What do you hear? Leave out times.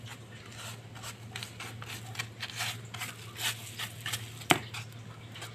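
Light scratching, crinkling and tapping as a sand-art card is worked by hand: backing paper picked off with a pin and coloured glitter sand pinched and sprinkled onto the sticky areas, over a steady low hum.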